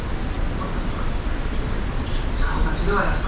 Suzumushi-dera, Kyoto - small garden and suzumushi
suzumushi - bell cricket can be heard around here, voices of lecture on Zen Buddhism from inside the wooden house